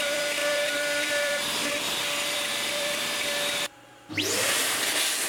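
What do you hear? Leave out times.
CNC router (a DeWalt trim router on an X-Carve) running and carving with its dust-collection vacuum, a steady hiss with a pitched whine that cuts in and out as the machine moves.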